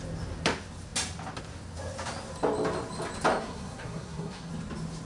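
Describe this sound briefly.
Bakery kitchen work.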